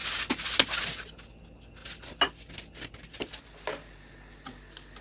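Semolina grains rustling through the mesh of a wooden-rimmed drum sieve as it is shaken over a wooden bowl, with small clicks. About a second in the rustling stops, leaving a few separate light clicks and taps.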